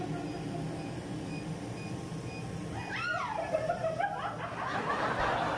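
A woman's high-pitched squeal of pain at a laser hair-removal pulse: one cry that rises, then slides down, about three seconds in. It is followed by a burst of breathy noise.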